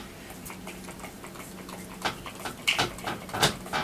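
A few short clicks and knocks from handling a small plastic spray bottle, over a faint steady low hum.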